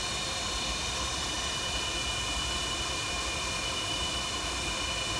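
Antonov An-124's Ivchenko-Progress D-18T turbofan engines running close by: a steady, loud rush with a high whine made of several steady tones.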